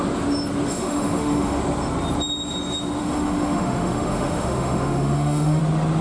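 Mercedes-Benz coach's diesel engine running under load as the bus turns slowly through a tight hairpin bend, a steady drone with a lower engine note coming in about four and a half seconds in.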